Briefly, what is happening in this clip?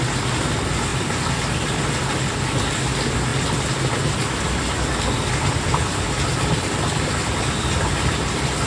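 Steady outdoor background noise: an even, rushing hiss like running water, with a thin constant high whine above it.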